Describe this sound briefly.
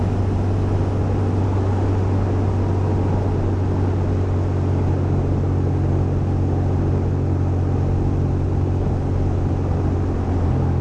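2006 Ducati Monster 620's air-cooled L-twin engine running steadily under way at a constant cruise, with wind and road noise.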